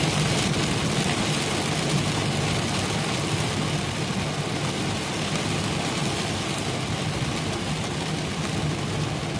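Heavy rain falling on a car's roof and windshield, heard from inside the cabin, over the steady low hum of the car driving slowly on a flooded road.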